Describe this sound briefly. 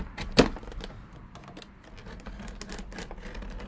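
X-Acto knife blade scoring along the groove of a hard plastic clamshell package: a steady run of small scratchy clicks.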